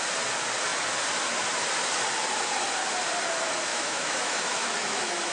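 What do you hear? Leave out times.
Steady loud rush of pouring water, rainwater overflowing the station's drain pipes in a heavy downpour. Under it a Yamanote Line electric train pulls into the platform.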